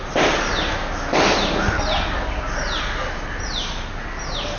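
A bird calling outdoors, repeating a short falling whistle about once a second from about two seconds in, over a faint steady high whine. Two sharp clicks or rustles come in the first second and a half.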